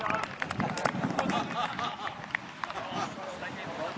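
Indistinct shouts and calls from players on a grass football pitch, with scattered short knocks in between.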